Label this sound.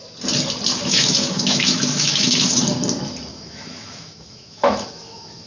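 water tap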